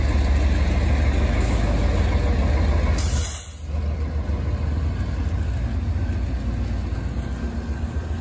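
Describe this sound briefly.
Diesel locomotives leading CSX intermodal train I037 pass close by.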